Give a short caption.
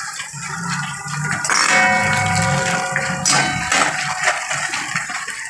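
Perforated steel spoon stirring and scraping in a steel kadhai of peanuts and dal in oil, with scattered clinks and knocks.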